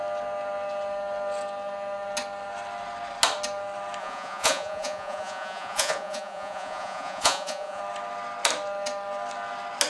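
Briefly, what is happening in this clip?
NEMA 17 stepper motor whining steadily as it drives a 3D-printed planetary gearbox against a load cell.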